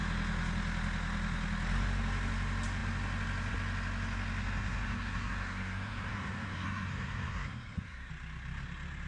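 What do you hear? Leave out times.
Caterpillar backhoe loader's diesel engine running steadily as the machine travels.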